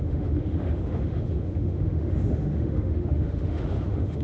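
Steady low rumble of open-air background noise beside harbour water, with no distinct event.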